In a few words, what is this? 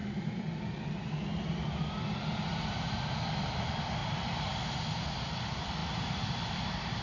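jet airliner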